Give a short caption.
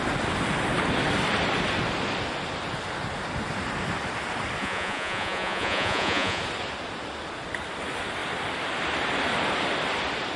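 Ocean surf.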